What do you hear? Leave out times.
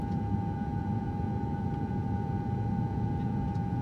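Road and engine noise inside a moving car's cabin: a steady low rumble.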